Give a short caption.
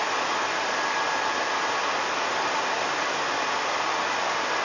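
Nilfisk GM80 canister vacuum cleaner running steadily with its floor nozzle resting on carpet: an even, loud rushing of motor and airflow, measured at about 80 decibels.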